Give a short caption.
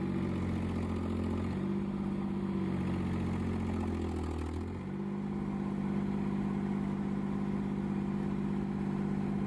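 Crawler dumper's engine running loud and unmuffled, its exhaust muffler having fallen off.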